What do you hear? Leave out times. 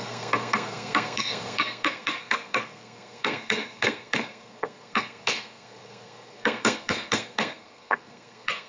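Wooden mallet tapping a mitred hardwood frame to seat its corner joints: a long series of sharp knocks in quick runs, with a short pause before the last few taps.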